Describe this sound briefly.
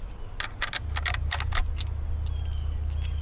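Metallic clicks and clacks from a Mosin Nagant M44 bolt-action rifle as it is picked up and handled at the action.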